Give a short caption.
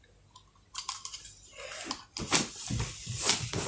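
Instant snow powder being wetted and worked by hand in a plastic tub: a few faint clicks.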